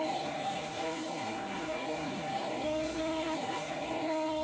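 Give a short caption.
Brush cutter engine running steadily at high speed, driving a weeding attachment through the soil.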